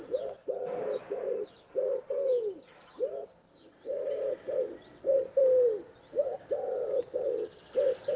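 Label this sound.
bird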